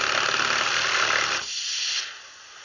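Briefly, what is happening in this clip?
Milwaukee M18 cordless reciprocating saw running steadily as its blade cuts through a tyre's rubber sidewall.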